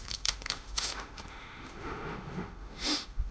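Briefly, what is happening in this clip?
Foil wrapper of a hockey card pack crinkling and tearing open in several short rustling bursts.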